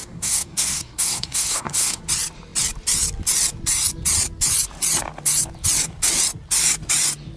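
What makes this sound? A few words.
spray can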